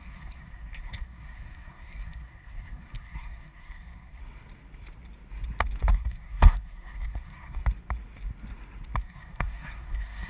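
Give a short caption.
Horse galloping on turf, heard from the saddle: a low rumble.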